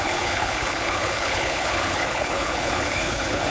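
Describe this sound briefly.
MD Helicopters MD902 Explorer, a twin-turboshaft NOTAR helicopter, running at close range near the ground. A steady turbine whine sits over the fast beat of the main rotor.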